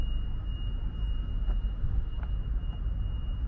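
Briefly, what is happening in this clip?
Outdoor background noise: a steady low rumble, a thin steady high-pitched tone and a few faint scattered clicks.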